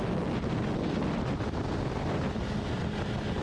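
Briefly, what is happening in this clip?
Wind rushing over the microphone at motorway speed, mixed with the steady drone of a first-generation Suzuki GSX1300R Hayabusa's inline-four engine cruising, with no change in speed or revs.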